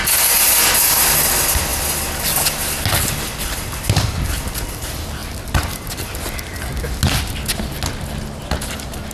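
A football kicked and bouncing on a tarmac court: six sharp separate thuds, roughly one every second and a half. Near the start a loud rushing noise swells and fades over about two seconds.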